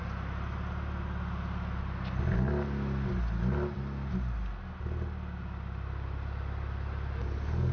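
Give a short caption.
Mercedes-AMG CLA35's turbocharged 2.0-litre four-cylinder running through a Milltek aftermarket exhaust.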